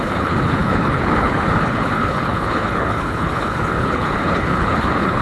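Motorcycle ridden at a steady speed: wind rushing over the helmet-mounted camera's microphone, with the engine's even running hum underneath.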